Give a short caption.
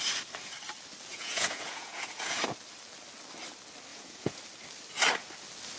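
Tent fabric rustling and flapping in irregular gusts, heard from inside a snow-covered tent, over a steady hiss.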